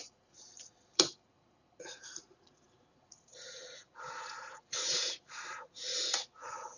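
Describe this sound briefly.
A person slurping and chewing hot instant ramen noodles: a run of short, noisy slurps.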